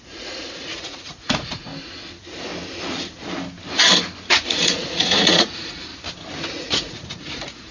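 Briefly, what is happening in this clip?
Hand handling of a belt grinder's abrasive sanding belt and its wheels, motor off.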